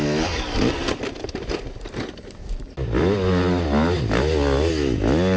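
Dirt bike engines revving hard under load on a steep hill climb, the pitch swinging up and down again and again as the throttle is worked. Quieter for a moment in the middle, then loud, repeated revving again in the second half.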